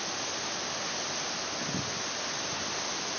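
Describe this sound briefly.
Steady rush of water falling in sheets down the walls of the 9/11 Memorial's North Pool, a man-made waterfall, unchanging throughout.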